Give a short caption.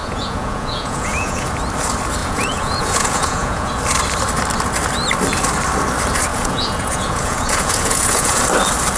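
Mourning dove fledglings fluttering their wings and shuffling against a parent in the nest as it feeds them, over a steady hiss. Short high chirps come and go throughout.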